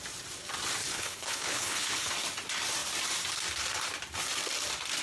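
Thin clear plastic bag and food packaging crinkling and rustling as they are handled, a dense crackle of many small irregular snaps that cuts off suddenly near the end.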